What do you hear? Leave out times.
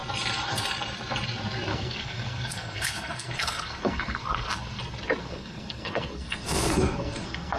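Eggs frying in a small pan: a steady sizzle broken by sharp clicks and taps of eggshells and utensils against the pan.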